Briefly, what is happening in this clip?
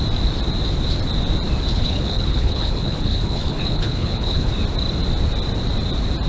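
Crickets trilling in a steady, continuous high-pitched chorus over a low rumble of background noise.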